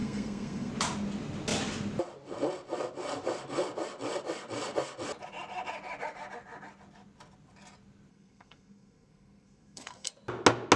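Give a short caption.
A run of woodworking sounds: quick rasping strokes on wood.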